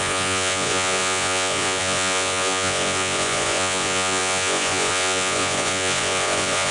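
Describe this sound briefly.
The two large cooling fans of a battery-powered DIY ice-cooler air conditioner running, a steady airy hiss with a faint hum.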